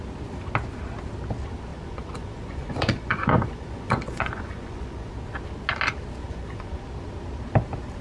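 Scattered small clicks and taps of fishing reel parts being handled, about half a dozen spread out, the loudest a little past the middle: the main gear and its parts on the side plate of an Okuma Solterra lever drag reel being worked loose by hand, and a small metal part set down on a wooden bench.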